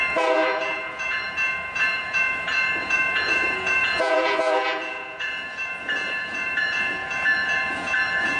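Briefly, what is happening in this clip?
Railroad crossing warning bells ringing steadily with rapid repeated strikes. A train horn sounds six short blasts over them.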